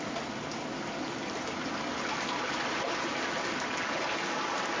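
Steady trickling of flowing floodwater, a continuous watery hiss that swells slightly near the end, with a few faint brief blips over it.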